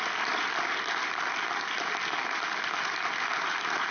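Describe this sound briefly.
Audience applauding steadily, a dense, unbroken clatter of many hands clapping.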